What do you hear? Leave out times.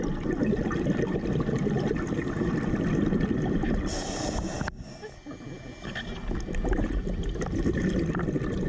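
A scuba diver breathing through a regulator underwater.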